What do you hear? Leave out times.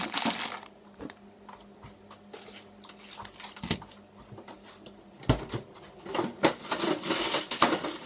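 Plastic food packaging rustling and crinkling as packets are handled, with light knocks of packets and tubs being set down on a kitchen worktop.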